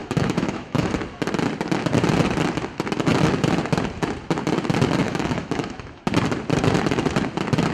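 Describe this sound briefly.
Aerial fireworks display: a dense, continuous barrage of shell bursts, booming and crackling.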